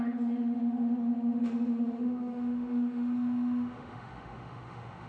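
Several conch shells (pū) blown together in one long held note that cuts off about three and a half seconds in, a ceremonial call heralding the entrance of a royal court.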